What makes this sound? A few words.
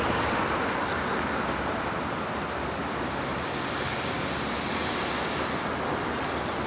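streetcar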